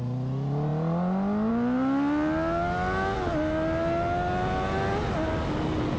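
Honda CBR650R inline-four through its Akrapovic exhaust accelerating hard, the engine note climbing in pitch, dipping at two quick upshifts about three and five seconds in, then settling to a steady cruise, with wind rushing past.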